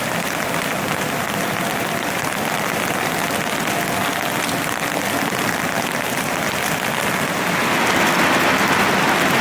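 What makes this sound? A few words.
rain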